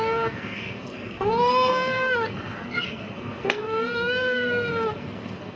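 Kitten meowing over and over in long, drawn-out meows that rise and fall slightly in pitch. One meow ends just after the start, then two more follow, each lasting a second or more.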